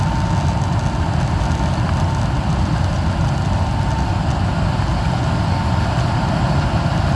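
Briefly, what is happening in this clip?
Cabin noise of a Boeing 777-300ER at takeoff thrust, heard inside the cabin: a steady, loud, deep rumble of its two GE90 turbofans and the airflow as the jet lifts off and climbs out.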